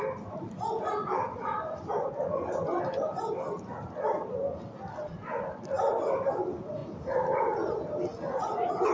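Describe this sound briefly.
Many shelter dogs barking and yipping at once in a kennel block, a continuous overlapping din.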